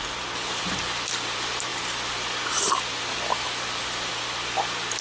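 Steady room background hiss with a faint low hum, broken by a few small clicks and one brief louder noise about two and a half seconds in.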